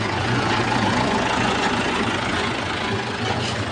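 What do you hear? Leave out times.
Diesel engine of a farm tractor hauling a loaded trailer, running close by with a steady low hum.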